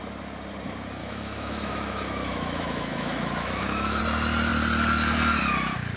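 Small motorcycle engine pulling through a shallow river ford, over the rush of river water. The engine note rises and grows louder as the bike comes on, then drops off as the throttle is eased about five and a half seconds in.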